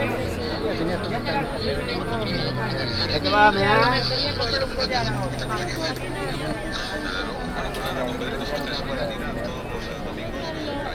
Soundwalk, Rastro, Madrid, 20100425
A brief soundwalk through Plaza Cabestreros, the epicentre of Madrids Rastro market, on a Sunday.
España, European Union